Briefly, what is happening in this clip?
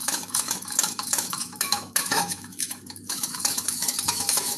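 A wire whisk stirring cornflour and water in a stainless steel bowl, with rapid, continuous clinking and scraping of the wires against the metal.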